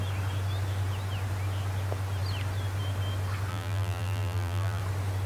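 Steady low hum, with faint short high bird chirps scattered through it.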